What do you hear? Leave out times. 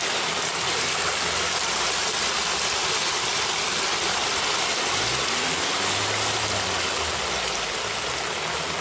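Steady hiss of heavy rain and flowing floodwater, with a car driving slowly through the flooded road.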